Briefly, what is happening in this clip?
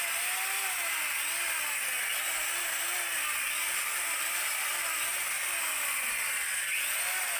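1,050-watt Makita electric circular saw running with no load, its motor and blade giving a loud steady whine.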